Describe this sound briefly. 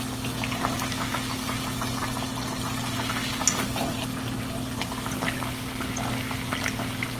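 Bánh tiêu dough deep-frying in hot oil in a stainless steel pot: a steady sizzle with scattered sharp clicks as the puffed donut is turned with wooden chopsticks. A steady low hum runs underneath.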